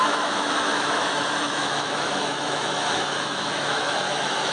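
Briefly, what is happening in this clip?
Steady workshop drone: a continuous noise with a faint low hum under it, as from shop machinery and fans running.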